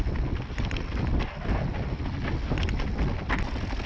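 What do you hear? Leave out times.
Wind buffeting an action camera's microphone during a mountain bike ride over rough dirt trail, with a steady low rumble and frequent clicks and knocks from the bike rattling.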